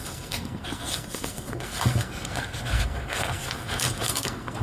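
Paper being handled: small sheets and a folded paper envelope rustling and crinkling as they are folded and tucked into a pocket, with irregular light taps and a sharper tap about four seconds in.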